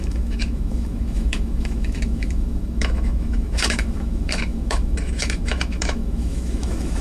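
Scattered light clicks and taps of needle-nose pliers and small metal parts against a jigsaw's aluminium gear housing during reassembly, most of them in the middle stretch.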